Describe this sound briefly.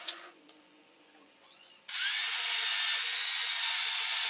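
Electric angle grinder grinding steel in three runs, each with a steady high whine.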